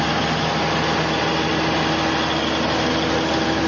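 Cummins 500 kVA silent diesel generator set running steadily inside its acoustic canopy, a constant engine drone with a steady hum. It is on a water-load trial, with a water-resistance load bank applied.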